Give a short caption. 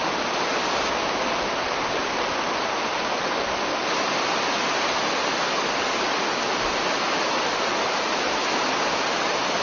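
Whitewater river rapids rushing, a steady, even wash of water noise.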